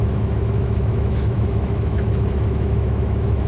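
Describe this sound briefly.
Caterpillar C13 ACERT diesel engine of a NABI 416.15 transit bus running steadily, heard inside the cabin from a rear seat as a constant low rumble with a steady hum.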